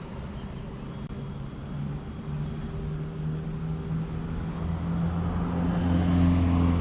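A motor vehicle engine droning steadily nearby over a constant rush of road noise. The engine hum gets louder through the second half.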